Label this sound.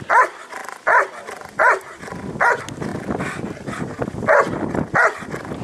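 dog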